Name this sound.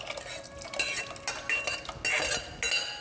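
ladle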